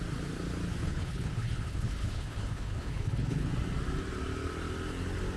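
Street traffic: motor vehicle engines running in a steady rumble, with one engine rising in pitch as it speeds up about two-thirds of the way through.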